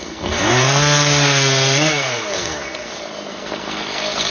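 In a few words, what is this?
chainsaw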